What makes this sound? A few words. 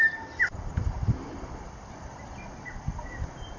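bird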